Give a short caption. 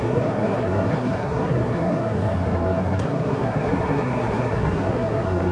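Steady running noise heard inside a JR 381-series limited-express electric train car as it moves slowly alongside a station platform while drawing into the station.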